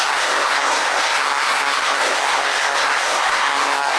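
An audience applauding, dense and steady.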